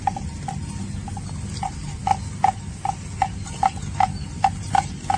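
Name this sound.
water buffalo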